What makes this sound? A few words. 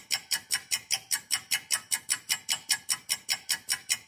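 birds and ticking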